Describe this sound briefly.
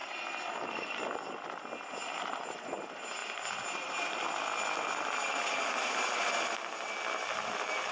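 Helicopter flying past.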